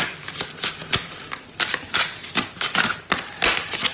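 Tarot cards handled over a table: a run of irregular soft clicks and rubs as cards are slid off the deck and one is drawn, with one sharper snap near the end.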